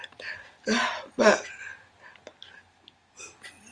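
A woman's voice, soft and halting: two short voiced utterances in the first second and a half, then breathy, whispered sounds and a few small clicks.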